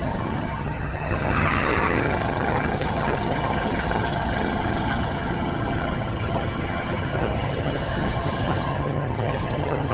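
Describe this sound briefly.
Bajaj Discover 150F's single-cylinder four-stroke engine running as the motorcycle rides along, with steady wind rush on the phone's microphone.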